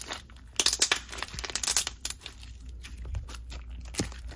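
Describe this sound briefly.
Thick, glossy slime being squished, folded and stretched by hand, giving clusters of sticky clicks and pops in three spells, quieter in between.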